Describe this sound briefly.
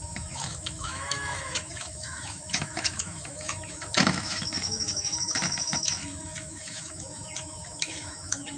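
Close-up eating sounds of a man eating rice and mole crab thokku by hand: mouth sounds, chewing and lip smacks with scattered sharp clicks.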